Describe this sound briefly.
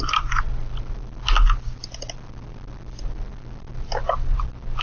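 Computer keyboard typing in short bursts of keystrokes.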